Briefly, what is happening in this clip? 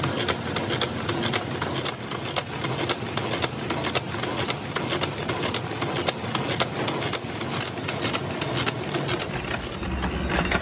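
Metal-cutting machine tool machining the flange of a tractor rear axle half shaft: a steady mechanical hum with a dense run of clicking from the cut.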